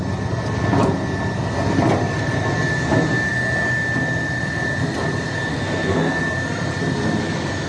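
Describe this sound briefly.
Poultry deboning machine (bone-meat separator) running.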